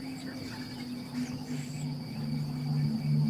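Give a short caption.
Steady, high-pitched insect chorus of crickets chirring at dusk.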